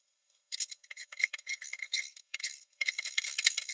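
A metal hand plane on a shooting board shaving the end grain of a small cherry block: two passes with a crisp shearing sound, each about a second and a half long.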